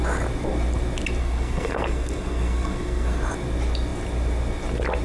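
A person taking small sips of hot coffee from a shot glass: a few short slurps and swallows, the loudest about one and a half seconds in, over a low steady hum.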